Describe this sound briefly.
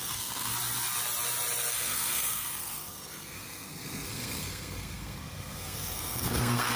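Handheld 300 W pulsed fiber laser cleaning head firing on a coated metal plate at 50% power: a dense, rapid crackle as the coating is ablated.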